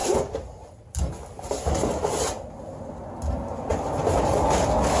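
Plastic wire spools being handled out of a cardboard box and stacked, with rustling and a few light knocks. From about three and a half seconds a steady low rushing noise comes in.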